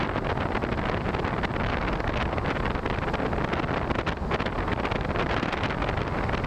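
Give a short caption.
Steady rush of airflow buffeting the microphone of the onboard camera on a Talon FPV model plane in flight.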